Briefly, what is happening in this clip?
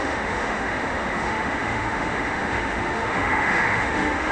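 Running sound inside the Meitetsu 1000 series electric train, motor car Mo 1066, travelling at steady speed.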